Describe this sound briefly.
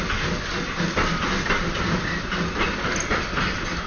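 Small steam train running, heard from its carriage: a steady rumble with the wheels clicking and clattering over the rail joints.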